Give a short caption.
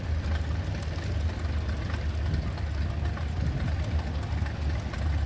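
Allis-Chalmers 6-12 tractor engine idling with a steady low pulsing beat.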